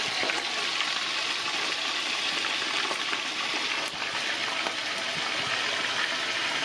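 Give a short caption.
Chicken pieces frying in hot oil: a steady, dense sizzle with a few small pops.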